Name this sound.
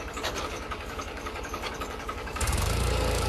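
diesel engine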